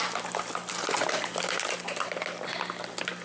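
Foil freeze-dried meal pouch crinkling as a metal fork scrapes rehydrated lasagna out of it onto a plate: a string of irregular light clicks and rustles.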